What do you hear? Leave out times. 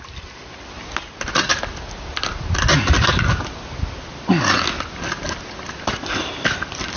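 Ice axe picks striking a sheet of ice, a series of sharp irregular strikes, with scraping on the ice between them.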